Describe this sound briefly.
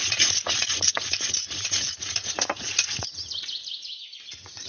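Stone roller knocking on a flat grinding stone, crushing coriander seeds, dried red chillies and garlic.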